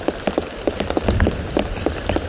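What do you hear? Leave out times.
Light rain.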